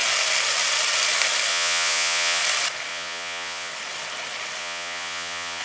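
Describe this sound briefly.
Pork and Brussels sprouts sizzling in a nonstick wok while a wooden spatula stirs them, with a few knocks of the spatula against the pan.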